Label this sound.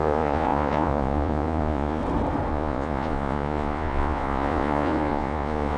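vehicle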